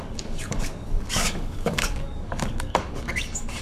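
Footsteps and light knocks on a wooden floor, with the rustle of a cloth coat being handled about one and a half seconds in, and a short rising squeak near the end.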